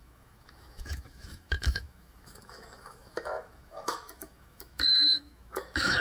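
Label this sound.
drone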